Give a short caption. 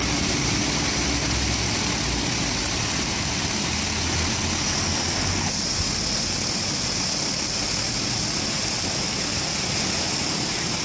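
Water from a plaza fountain spilling over its curved rim into the basin, a steady rushing splash, with a low rumble of city traffic underneath.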